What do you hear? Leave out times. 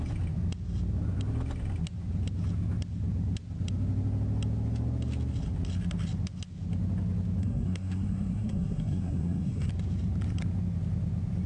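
Chevrolet 305 cubic-inch V8 pickup engine running under load as the truck is driven slowly over rough ground, heard from inside the cab, its speed rising and falling a little. Short knocks and rattles come through it from the bumpy ride.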